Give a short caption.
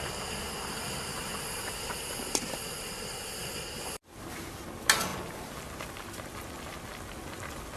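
A pot of spicy fish stew boiling on a camp burner: a steady hissing rush with a faint high whine. After a sudden cut.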